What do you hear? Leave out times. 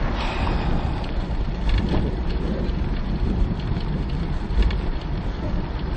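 Wind rumbling on the microphone of a camera riding on a moving bicycle: a steady low rumble, with a few faint rattles from the bike.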